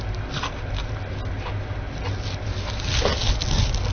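Close-miked chewing of crisp lettuce: wet crunches and mouth clicks, a few near the start and a thicker run about three seconds in, over a steady low hum.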